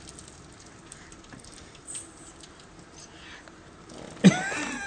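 Baby blowing a raspberry against a man's bare forearm, a fart-like buzz. It comes after a few seconds of quiet, starts suddenly about four and a half seconds in and wavers in pitch for about half a second.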